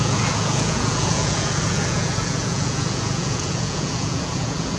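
Steady low rumble with an even hiss above it, unchanging throughout, like distant road traffic or machinery.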